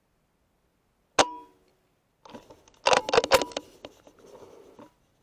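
Logun S16 .22 PCP air rifle firing one shot, a sharp crack with a short ring, about one and a half seconds in. About a second later comes a rapid cluster of metallic clicks and clacks as the rifle's action is worked to load the next slug.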